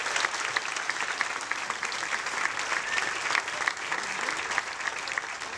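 Audience applauding, a dense steady patter of many hands clapping.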